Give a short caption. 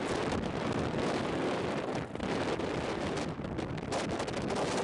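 Rocket-motor roar of missiles launched from a Ticonderoga-class cruiser's Mk 41 vertical launch system, mixed with wind buffeting the microphone.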